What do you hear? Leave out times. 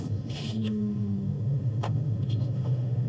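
Acrylic bicone beads on a bracelet strand being handled, giving a handful of small clicks and scratchy rustles, mostly in the first two thirds, over a steady low hum.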